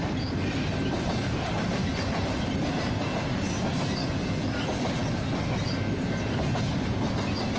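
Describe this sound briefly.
Double-stack intermodal well cars rolling past at close range: a steady rumble of steel wheels on rail with irregular clicks over the rail joints, and a faint steady high whine.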